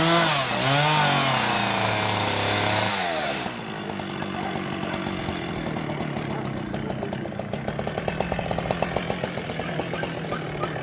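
Two-stroke chainsaw revved up and down about four times, its pitch rising and falling. About three seconds in it drops abruptly to a quieter, steady idle with a fast, even ticking.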